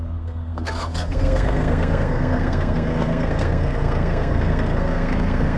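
Compact tractor engine running, brought up from idle about one and a half seconds in and held at a steady, higher speed, with a steady whine on top while the front-end loader's hydraulics lower the bucket to the ground.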